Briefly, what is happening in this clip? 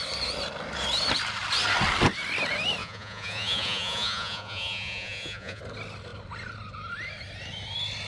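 Whine of small brushless electric motors, pitch rising and falling quickly over and over as the throttle is worked, over a steady low hum, with a few sharp knocks along the way.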